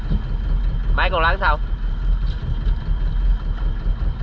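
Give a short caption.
A fishing boat's engine running steadily: a low drone with a fast, even pulse that holds throughout.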